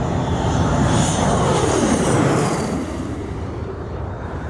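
BAE Hawk T1 jet's Adour turbofan passing low overhead on landing approach. The jet whine and engine noise swell to a peak about one to two and a half seconds in, drop in pitch as it passes, and fade away.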